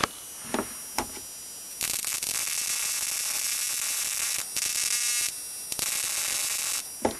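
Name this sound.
flyback transformer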